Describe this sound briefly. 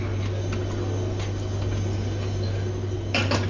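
Wet fingers patting and spreading batter flat on a banana leaf over a steel plate.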